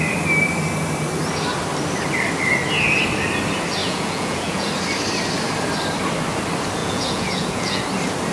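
Outdoor ambience: a steady background hiss with a low hum under it, and birds chirping now and then.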